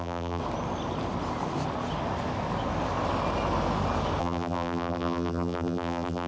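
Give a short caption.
Street traffic.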